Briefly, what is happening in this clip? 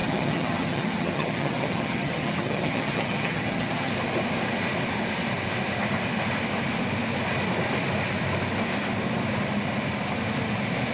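Passenger train running at speed, heard at an open door: a steady, loud rumble and rattle of the wheels on the rails, with wind rushing past the microphone.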